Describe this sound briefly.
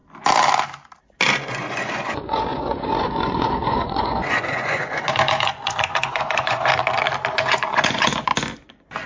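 Glass marbles rolling and clattering down a wooden marble-run slope, clicking off wooden block deflectors and clinking against one another as they gather in a toy tray.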